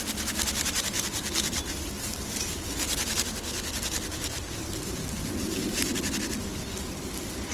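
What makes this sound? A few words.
dry grass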